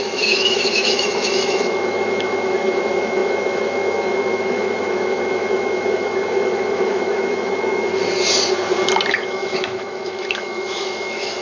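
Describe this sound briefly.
Wet clay being pulled up on a spinning electric potter's wheel: hands and a sponge rubbing steadily on the wet clay wall during the first lift. Under it runs a steady high whine from the running wheel.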